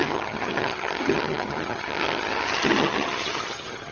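A Rhodesian Ridgeback puppy splashing and running through shallow creek water: irregular sloshing and spraying. A loud low thump near the end.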